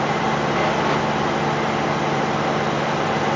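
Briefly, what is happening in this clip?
Steady mechanical drone with a constant low hum, running unchanged throughout.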